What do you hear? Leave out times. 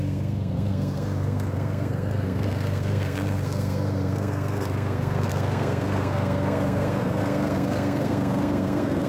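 Walk-behind rotary lawn mower running steadily while cutting grass, its deck set low.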